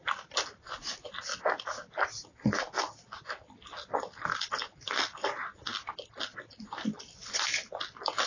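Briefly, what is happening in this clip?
Close-miked eating sounds: sharp, irregular crunching bites and chewing of raw leafy greens with curried rice.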